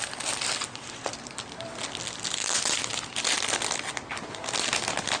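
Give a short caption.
Loose paper sheets rustling and crinkling as they are turned and handled, in a run of short rustles.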